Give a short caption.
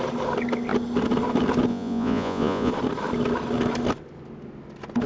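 Drill press running, its bit boring into a wood block: a steady motor hum under the noise of the bit cutting.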